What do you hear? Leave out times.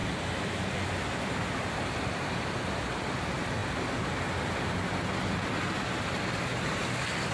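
Steady hiss of a car driving on a flooded, rain-soaked street, heard from inside the cabin: tyre and water noise with a low engine hum underneath.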